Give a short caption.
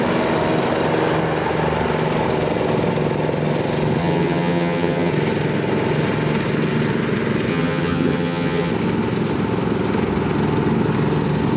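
John Deere riding lawn mower running steadily while its deck cuts grass.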